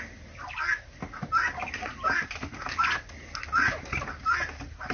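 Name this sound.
quail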